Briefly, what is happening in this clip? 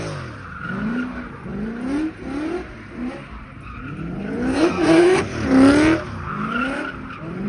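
BMW engine revved hard over and over, pitch climbing and dropping many times, with the rear tyres spinning and skidding on the pavement through a smoky burnout.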